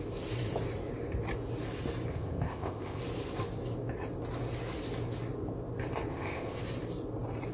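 A hand squishing and kneading vegan wonton filling in a plastic mixing bowl: faint soft squelching that comes and goes with the squeezes, over a low steady hum, with one small click about five and a half seconds in.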